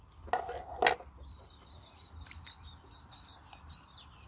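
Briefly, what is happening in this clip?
A few light clinks of cutlery on a plate.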